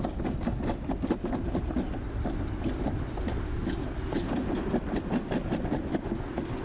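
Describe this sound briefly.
Summer toboggan run sled rolling along its track.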